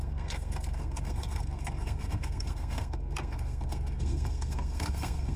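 Steady low hum of a car's running engine heard inside the cabin, over small clicks and crackles of a taped cardboard box being picked open by hand, with one sharper snap of the cardboard a little before the end.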